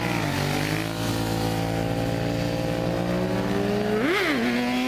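Honda RC51's 1000 cc V-twin engine accelerating hard through a wheelie: the pitch dips and climbs just at the start, rises slowly for a few seconds, then shoots up and drops back quickly about four and a half seconds in before holding steady.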